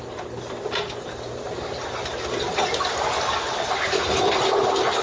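Toilet flushing behind a closed bathroom door: a sharp click about half a second in, then rushing water that builds to its loudest near the end.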